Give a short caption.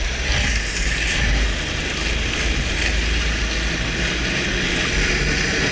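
Snowmobile running along a packed snow trail: a steady drone of engine and track.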